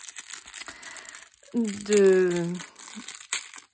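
A clear plastic packet crinkling as hands handle and squeeze it to open it, with small crackles and clicks.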